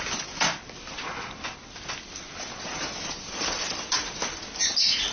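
A small white parrot held in the hands gives one short, high chirp that falls in pitch, about four and a half seconds in. Around it are faint soft knocks and rustles from handling the bird against the table.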